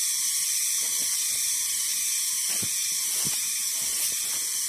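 Steady high-pitched hiss of forest background, with a few faint rustles about three seconds in.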